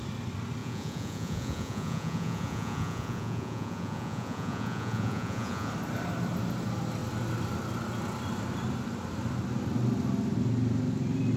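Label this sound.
vehicle engine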